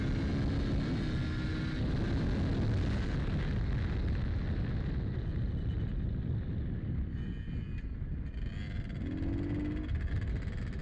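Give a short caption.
Dirt bike engine running at speed, heard from the rider's own bike over a constant rush of wind noise.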